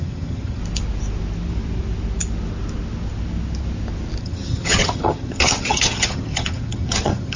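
Small plastic building-block parts and their packaging being handled: a few faint ticks, then, a little past halfway, a run of sharper clicks and crackles lasting about three seconds.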